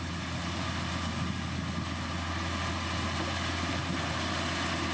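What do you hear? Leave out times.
Motor grader's diesel engine running steadily while the machine creeps forward spreading soil and gravel.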